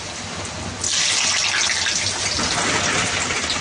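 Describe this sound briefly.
Chilled potato sticks deep-frying in hot oil in a metal kadai: steady sizzling and bubbling.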